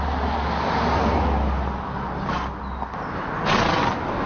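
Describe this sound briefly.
Road traffic passing close by, several cars in turn, each swelling and fading away.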